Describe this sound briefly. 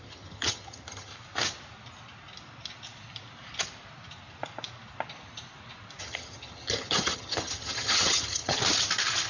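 Camping gear being handled: clicks and knocks of plastic boxes and latches, rustling of fabric bags, and footsteps crinkling across a plastic groundsheet.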